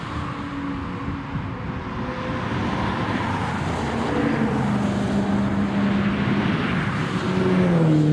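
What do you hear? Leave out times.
Cars driving past at speed on a race track, one after another.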